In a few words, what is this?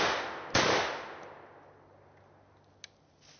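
shotgun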